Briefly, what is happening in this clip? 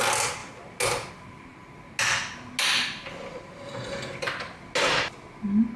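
Rommelsbacher KG 2020 contact grill being handled: its hinged top plate lifted open and shut, with about eight sharp clacks and knocks of metal and plastic.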